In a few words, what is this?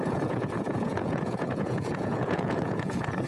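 vehicle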